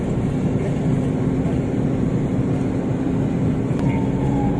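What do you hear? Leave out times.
Car engine and tyre noise heard from inside the cabin while driving.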